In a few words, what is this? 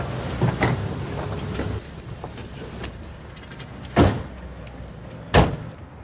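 car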